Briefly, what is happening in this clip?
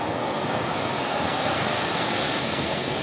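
Storm surf breaking on a pebble beach: a steady rush of churning water that swells and eases in slow surges as each set of waves breaks and washes up the shore, about four surges over the stretch.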